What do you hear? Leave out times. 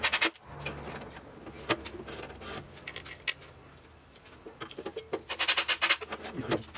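Wood pieces and tools being handled.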